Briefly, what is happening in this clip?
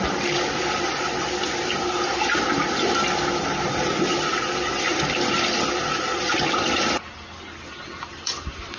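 Bathroom sink tap running steadily while a foam-covered face is rinsed with splashing hands.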